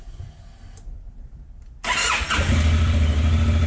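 Honda Africa Twin CRF1000L DCT parallel-twin being started for its first run after an oil and filter change. The starter cranks briefly about two seconds in, the engine catches, and it settles into a steady idle.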